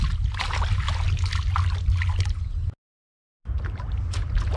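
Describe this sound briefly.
Rustling and crackling as a nylon fishing net is handled in wet grass at a pond's edge, over a steady low wind rumble on the microphone.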